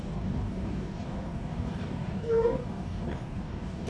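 Steady low rumbling hum of room background noise, with a brief pitched sound about two and a half seconds in.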